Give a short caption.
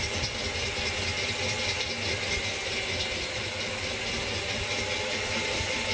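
Atlas Copco two-speed electric drill running with a twist bit boring into the hard steel wall of an LPG gas cylinder, enlarging pilot holes. The motor whine rises in pitch now and then as the load changes.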